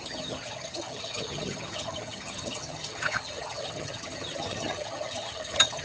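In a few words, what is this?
chick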